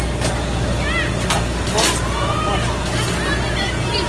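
Steady low mechanical hum, with distant voices and a few sharp clicks.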